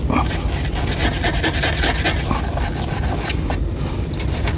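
Small hand wire brush scrubbing the crumbling, chipped edge of an exterior siding panel in quick scratchy strokes, scraping off loose, deteriorated material ahead of patching.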